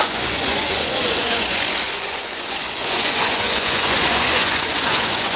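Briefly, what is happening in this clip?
American Flyer S-gauge model freight train passing close by, its wheels making a steady rumble and clatter on the metal rails.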